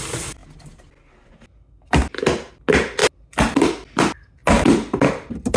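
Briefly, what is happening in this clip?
Plastic fridge drawers and storage containers being handled.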